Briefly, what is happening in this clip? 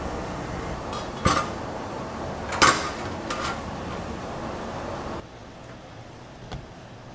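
Steady kitchen background noise with three sharp clatters of kitchenware.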